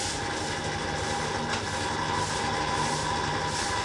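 Electric gear pump of a mini fuel dispenser running steadily as fuel pours from the nozzle into a stainless steel measuring can: a constant hum over the rush of liquid, dispensing a 5-litre calibration measure.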